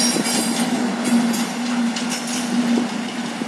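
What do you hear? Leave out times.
Self-propelled rail work vehicle with a loader crane running along the track, its engine drone steady and growing louder as it comes closer.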